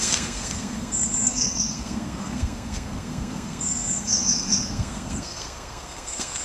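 A small songbird singing three short, high phrases of quick notes that step downward. Under it runs a faint low hum that stops about five seconds in.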